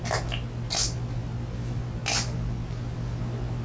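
Three short, faint hissing spritzes from the fine-mist pump sprayer of a Physicians Formula Butter Believe It makeup setting spray, misted onto the face. The sprayer gives a fine, even mist with no big droplets.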